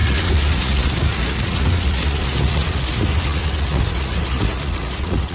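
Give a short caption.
Heavy rain pelting a car's roof and windshield, heard from inside the moving car over the low rumble of the car, with many sharp drop impacts.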